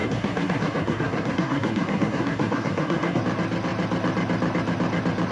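Metal lathe running with a heavy-duty tool roughing across the faces of steel soft jaws in a three-jaw chuck: a steady machine hum with a fast, even pulsing, the tool striking the separate jaws in turn in an interrupted cut.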